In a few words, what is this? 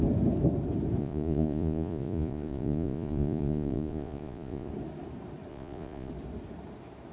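thunder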